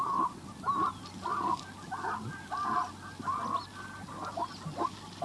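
A quick series of short animal calls, about two or three a second, over a faint steady low hum.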